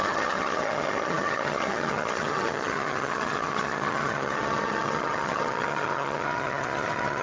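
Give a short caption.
Small 3D-printed RC snow blower running steadily while it throws snow from its chute: a steady motor and impeller whine with several high tones over a hiss, its pitch wavering slightly.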